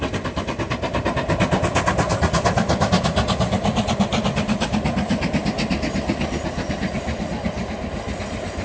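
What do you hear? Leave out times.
Steam locomotive hauling a train of coaches.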